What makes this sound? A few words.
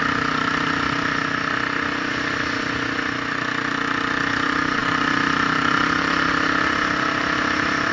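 vehicle engine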